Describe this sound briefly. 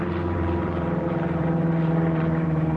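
Engine drone of a small propeller-driven plane passing overhead.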